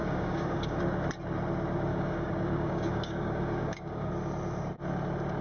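Tractor engine running steadily while pulling a 14-gripper vegetable transplanter, with a few sharp metallic clicks from the planter's gripper mechanism.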